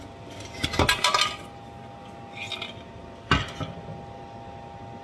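Metal bread-machine pan turned upside down and knocked against a wooden cutting board to shake the loaf loose: a cluster of knocks and rattles about a second in, then one sharp knock about three and a half seconds in.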